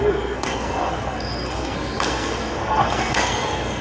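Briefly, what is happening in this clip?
Badminton rally.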